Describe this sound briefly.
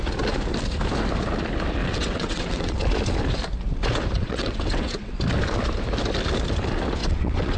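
Wind buffeting the microphone over the rattle and crunch of a downhill mountain bike riding fast down a rough dirt trail, with a steady low rumble and frequent irregular knocks.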